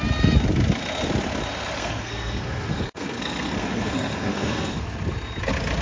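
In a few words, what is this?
jeep engine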